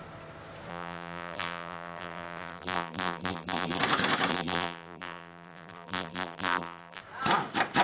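Rapid metallic clicking of a wrench tightening the bolts of a new engine mount. A dense run of clicks starts about two and a half seconds in and lasts about two seconds, followed by two shorter bursts of a few clicks each.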